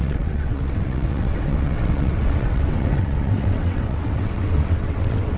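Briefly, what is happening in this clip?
Bus engine and road noise heard from inside the moving bus, a steady low drone.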